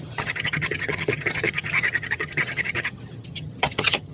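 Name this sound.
paintbrush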